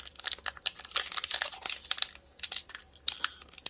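Foil wrapper of an Upper Deck Series 1 hockey card pack crinkling and crackling in the hands as it is worked and torn open, in a fast, irregular run of sharp crackles.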